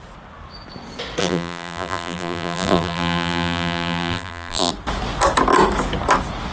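Small metal machine parts being handled and fitted by hand: scattered sharp clicks and taps, with a quick run of louder clicks near the end.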